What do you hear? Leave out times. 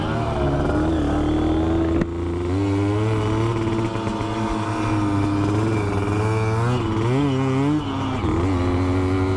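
Moped engine ridden hard at speed.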